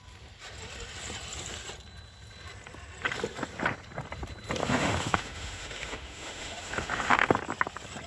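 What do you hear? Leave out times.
Traxxas TRX-4 RC rock crawler driving over loose rocks: short spurts of electric motor and gear whine, with tyres and body scraping and clattering on stone.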